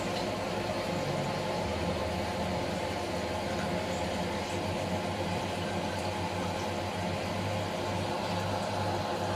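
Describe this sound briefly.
Steady mechanical hum of reef aquarium pumps, its low tone shifting now and then.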